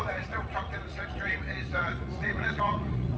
British Superbikes ... 2000 ... race one ... Snetterton ... one point stereo mic to minidisk ... time approx ...
25 June, 12:00